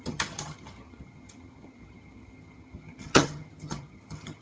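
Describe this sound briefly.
Cardboard box and packaging of a flat-pack desk being handled and opened: scattered knocks, scrapes and rustling.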